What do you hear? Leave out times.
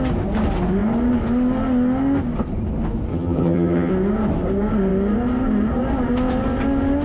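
Autocross race car engine heard from inside the cockpit, running hard on a dirt track, its revs climbing and dropping repeatedly through gear changes and lifts, over the steady rumble of the car on the loose surface.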